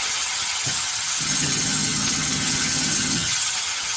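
Sliced vegetables frying in oil in a pan, a steady sizzle. A low rumble joins in about a second in and stops after about two and a half seconds.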